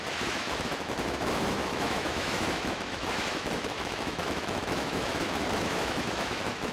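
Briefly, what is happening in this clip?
Aerial fireworks going off in a dense barrage of bursts and crackle.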